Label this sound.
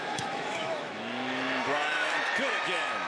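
crowd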